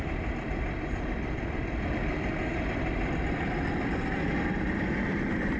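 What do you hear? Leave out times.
Self-built 1:8 scale John Deere 9560R hydraulic RC tractor running, its machine whine growing louder as it approaches.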